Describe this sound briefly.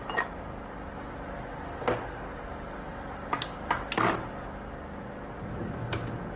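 Clinks and knocks of hard household objects being handled and set down.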